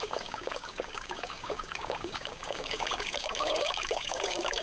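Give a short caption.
Water pouring and trickling from an inlet pipe into a small pond, splashing on the surface.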